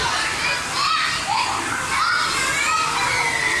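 Background din of children playing: several high children's voices calling out briefly here and there over a steady murmur of crowd noise.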